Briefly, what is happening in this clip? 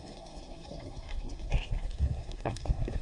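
Underwater noise heard through a diver's camera: a steady low rush of water.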